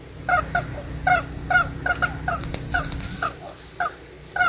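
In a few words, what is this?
rubber chicken toy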